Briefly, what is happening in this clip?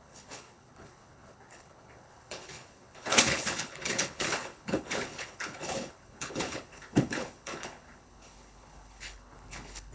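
A cat's claws raking a corrugated-cardboard scratcher with its front paws.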